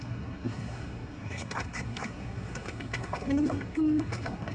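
Light clicks of plastic Lego pieces being handled, then two short low hummed notes from a person's voice about three and a half seconds in, over a faint steady hum.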